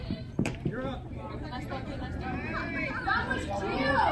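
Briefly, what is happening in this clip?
Girls' voices calling and chattering from the softball field and dugout.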